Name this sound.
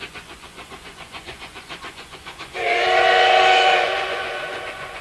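steam locomotive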